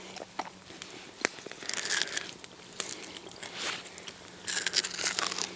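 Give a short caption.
German Shepherd puppy biting and chewing pieces of cooked chicken, with crunching, over a campfire crackling with scattered sharp pops.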